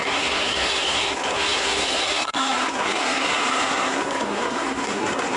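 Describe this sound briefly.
Drill press running, its 3/4-inch bit boring a hole down the center of a 1.5-inch wooden dowel: a steady motor hum with the bit cutting wood, throwing chips.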